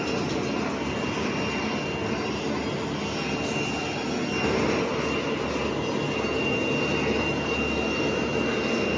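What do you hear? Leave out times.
Gas torch burning steadily, a loud even rush of flame played over sand casting moulds.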